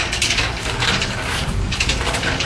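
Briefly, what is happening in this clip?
Irregular clicking and rattling, a series of sharp clicks at uneven intervals.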